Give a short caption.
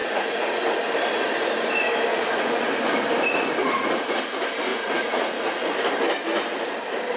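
Covered hopper cars of a freight potash train rolling past close by: a steady rumble of steel wheels on rail, with clickety-clack as wheels cross rail joints and a thin, steady high ringing from the wheels.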